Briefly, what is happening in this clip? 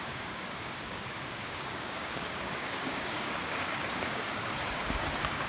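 Shallow rocky stream rushing steadily.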